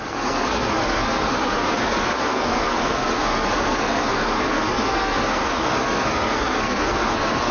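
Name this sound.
waterfall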